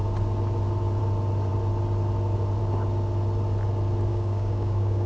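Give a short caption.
Steady low electrical hum of the nano aquarium's water pump, with a few faint clicks.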